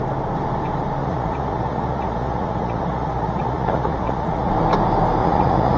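Lorry's diesel engine running, heard from inside the cab, growing louder about four seconds in as the lorry moves off.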